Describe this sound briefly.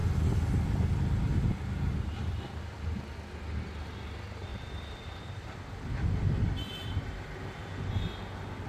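Auto-rickshaw engine and road noise heard from inside the open cab, swelling and easing as it speeds up and slows in traffic. Short horn toots from the surrounding traffic sound several times.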